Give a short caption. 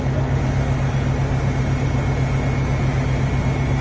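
Fire truck engine running steadily at high revs to drive its pump, a loud, even drone with a pulsing low hum.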